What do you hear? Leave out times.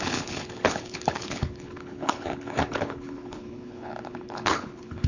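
Crinkling and rustling of a cardboard trading-card box being handled on a table, a busy run of small clicks and scrapes.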